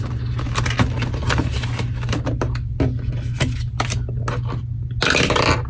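Paper money being handled: soft rustles and light clicks as dollar bills are slid into a clear binder envelope pocket. Near the end comes a loud, rattling burst lasting under a second.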